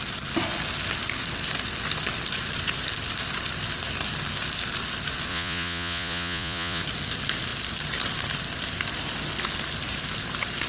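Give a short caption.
Tilapia fillets searing skin side down in hot oil in a skillet: a steady sizzle with faint crackling pops.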